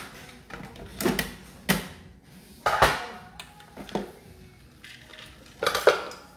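Plastic food processor bowl and lid knocking and clattering as they are handled, about six separate knocks. Near the end, chopped nuts are tipped from the processor bowl into a glass mixing bowl.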